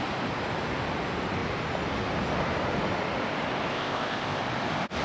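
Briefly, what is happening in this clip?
Steady rush of small waves washing onto a sandy beach.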